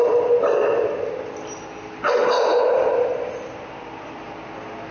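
A dog barks twice, about two seconds apart, each bark trailing off in the echo of a bare, hard-walled room.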